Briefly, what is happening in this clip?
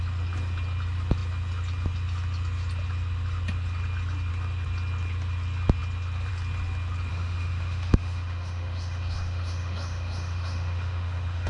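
Rain falling steadily on a tent canopy, with a few sharp taps of heavier drops on the fabric.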